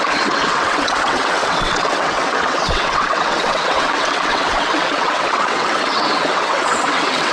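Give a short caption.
River water flowing steadily, a constant rushing hiss of the current.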